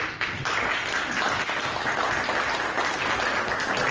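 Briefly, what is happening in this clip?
Audience applauding.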